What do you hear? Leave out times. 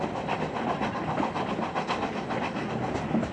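Narrow gauge steam freight train running, with a dense clatter of wheels and cars.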